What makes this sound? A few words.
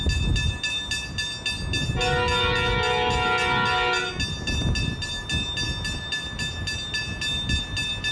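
freight train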